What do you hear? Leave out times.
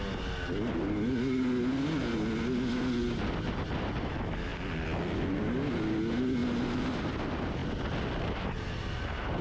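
Two-stroke dirt bike engine racing along, its pitch rising and falling over and over as the throttle is worked and gears are changed, over a steady rush of wind and tyre noise.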